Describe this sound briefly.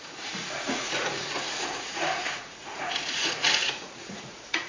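Narrow trowel scraping and clicking against gypsum imitation-stone tiles while smoothing fresh grout joints, in short irregular strokes.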